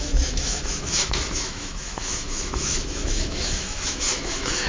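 Writing on a board: a run of short scratchy strokes as the characters are drawn, with a few light taps.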